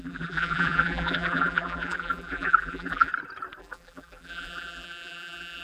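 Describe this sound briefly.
Scuba regulator breathing heard from the diver's own mask.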